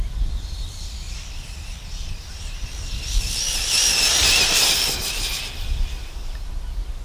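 Arrma Typhon RC buggy's electric motor and drivetrain whining at speed on a speed run. The whine builds over a few seconds, is loudest near the middle, and fades away about five and a half seconds in. Wind rumbles on the microphone throughout.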